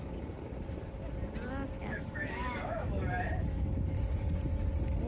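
Tour boat's engine running with a steady low rumble and a faint constant hum, with wind on the microphone.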